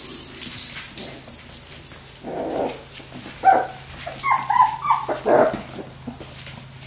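Four-week-old labradoodle puppies yipping and whining in play. The calls come in short high bursts: one sharp, loud yip about three and a half seconds in, then a quick cluster of yips a second or two later.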